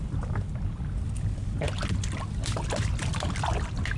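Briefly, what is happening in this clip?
A quick run of knocks and slaps in the bottom of a small canoe as a fish is worked free of a cast net.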